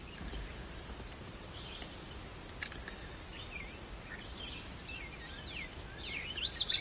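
Birds chirping faintly, turning into a quick, louder run of chirps over the last second or so. A single click about two and a half seconds in.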